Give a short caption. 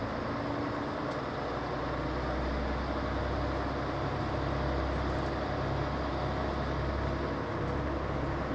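Diesel engine of a KTR8000 railcar heard from inside the passenger cabin as the train pulls away and gathers speed.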